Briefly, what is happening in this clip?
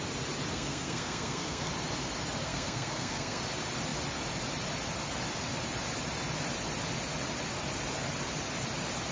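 Waterfall rushing steadily over rocks, a continuous even roar of water.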